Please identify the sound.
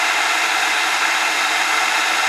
Sound effects > Objects / House appliances
kettle-water-boiling
The sound of water heating and bubbling inside an electric kettle. Recorded with Zoom H6 and SGH-6 Shotgun mic capsule.
boiling, bubbling, kettle, kitchen, water